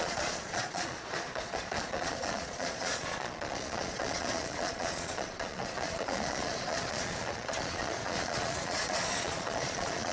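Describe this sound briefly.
Freight train wagons rolling past close by: a continuous noise of steel wheels on rail, with many rapid clicks and clacks as the wheels cross rail joints.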